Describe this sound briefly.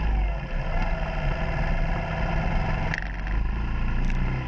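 Suzuki DR200's air-cooled single-cylinder four-stroke engine running under way on a dirt trail, its pitch rising and falling with the throttle, over a heavy low rumble.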